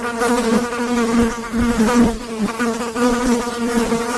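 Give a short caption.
Fly buzzing in flight: a steady, slightly wavering drone.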